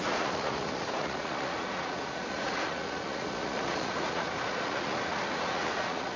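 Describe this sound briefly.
Steady rushing noise of a Multiplex Easystar model plane in flight, as heard on its FPV audio: wind rush over the airframe and its electric pusher motor and propeller running under power.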